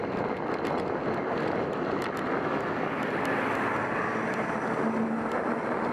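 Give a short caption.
Steady wind and road noise from a bicycle riding at about 15 mph.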